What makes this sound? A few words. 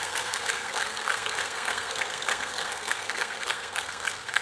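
applause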